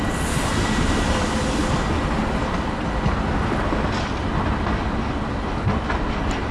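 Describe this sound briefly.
ÖBB S-Bahn electric multiple unit departing and running past, a rumble of wheels on the rails with a thin steady high-pitched whine.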